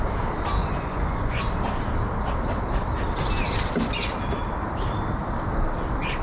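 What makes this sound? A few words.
crow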